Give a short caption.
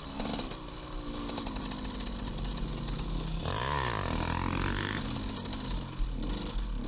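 KTM 85 SX two-stroke dirt bike engine being ridden, its pitch climbing and falling again and again as the throttle opens and closes through the gears.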